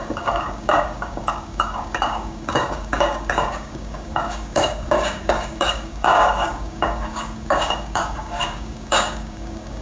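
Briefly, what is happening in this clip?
A utensil scraping the last oat porridge out of a metal saucepan.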